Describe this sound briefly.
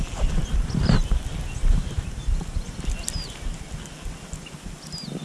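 Baitcasting reel being cranked on a swimbait retrieve, heard mostly as rhythmic low rubbing and knocking of sleeve and hands against a chest-mounted camera.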